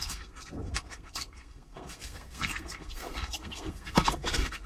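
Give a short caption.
Scattered light clicks, taps and scratching from handling a Xiaomi electric scooter's controller board and fitting its wire connectors inside the deck.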